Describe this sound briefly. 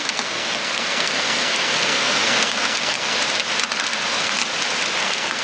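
Heavy hail with centimetre-sized stones pelting the street and parked cars. It makes a dense, steady hiss packed with sharp ticks of individual stones striking.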